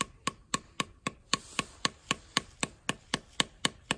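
A small wooden mallet tapping a hand-whittled wooden spile into a maple trunk, in rapid even knocks of about four a second. The knock goes from soft while the spile is driving in to hard once it sits at the right depth and makes a tight seal.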